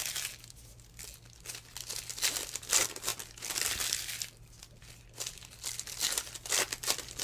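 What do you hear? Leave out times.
Plastic-foil wrappers of Panini Legacy Football trading card packs crinkling and tearing as the packs are ripped open and handled.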